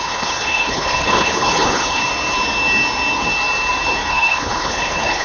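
Milwaukee M12 cordless spot blower running on its second speed, blowing sawdust out of a plastic tool chest: a steady rush of air with a high, even motor whine.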